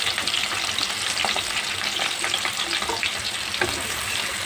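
Sliced onions, bay leaves and green chillies sizzling in hot oil in a wok, with scattered sharp crackles and a wooden spatula stirring them.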